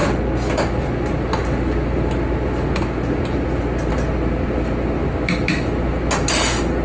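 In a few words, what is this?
pots and pans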